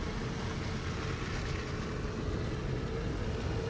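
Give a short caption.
Steady road and tyre noise heard from inside a moving car, with a faint steady hum underneath.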